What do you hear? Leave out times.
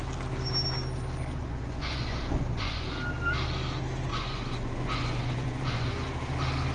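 Diesel garbage truck engines running steadily.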